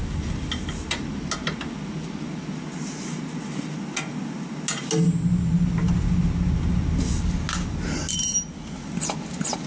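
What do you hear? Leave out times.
Small clicks and clinks from hands working a brake-bleeder catch bottle, tubing and the bleeder screw at a brake caliper, over a steady low hum.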